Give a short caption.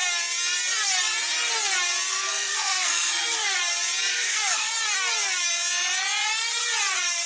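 F2C team-racing control-line model aircraft, several at once, their small diesel engines making a high whine.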